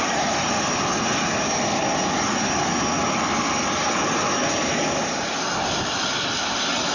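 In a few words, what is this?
jet engine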